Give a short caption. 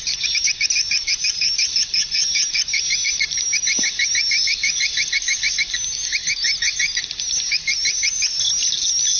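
Swiftlets twittering: a dense chorus of rapid chirps and buzzing trills. This is the call sound used to draw swiftlets to a nesting house.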